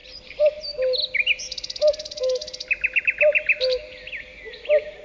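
Several birds singing: a low two-note falling call repeats about every second and a half, over higher chirps and trills from other songbirds.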